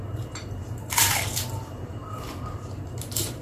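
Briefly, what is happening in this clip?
Close-miked eating: chewing and mouth noises, with a fork and spoon clicking against a glass bowl.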